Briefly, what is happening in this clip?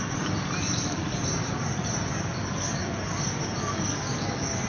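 Insects chirring steadily in a high-pitched continuous drone, with a few faint rustles of plant stems being handled.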